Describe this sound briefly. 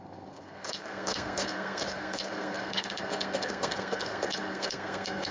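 Kitchen knife chopping vegetables on a wooden cutting board.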